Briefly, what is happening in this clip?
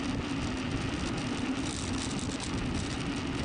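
Steady wind and road noise on the microphone of a camera moving along the road, with a steady low drone underneath.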